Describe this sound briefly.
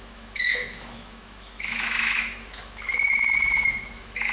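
Two caged canaries singing as a duet.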